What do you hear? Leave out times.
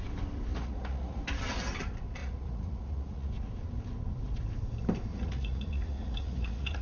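Soft rustles and small clicks of a white wrap being wound tight around a hand, over a low steady room rumble.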